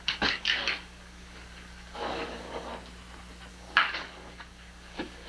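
A few short knocks and scuffling sounds of people moving about a wooden table and chairs, the sharpest knock about three and a half seconds in, over a steady low hum.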